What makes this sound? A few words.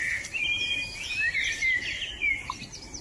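bird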